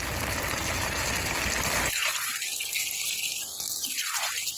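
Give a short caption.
A pan of Thai red coconut curry with crab simmering over a campfire, with a steady bubbling.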